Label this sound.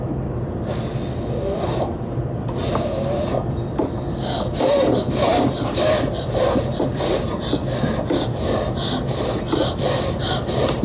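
blowing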